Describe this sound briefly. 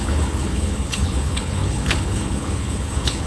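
Eating by hand.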